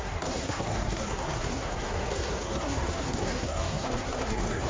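Dense, unbroken gunfire: many rifles and machine guns firing at once in a sustained battle volley.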